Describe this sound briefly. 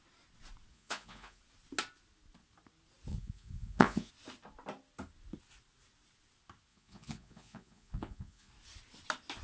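Handling noise from a vacuum cleaner being moved about on a carpet, along with its power cord and plug: scattered clicks and knocks with a few dull thuds.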